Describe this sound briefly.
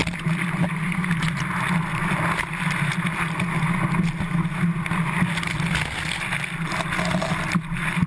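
Water rushing and splashing over a GoPro camera mounted on the tail of a longboard surfboard riding a wave: a loud, steady rushing noise with a low hum beneath it.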